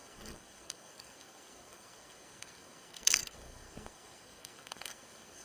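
Light clicks and taps of small plastic V-Cube 6 puzzle pieces being fitted together by hand, with one sharper click a little past three seconds in.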